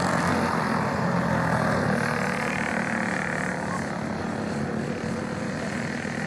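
Several racing go-kart engines running hard as the pack goes by. The sound is loudest at the start and eases slowly as the karts pull away.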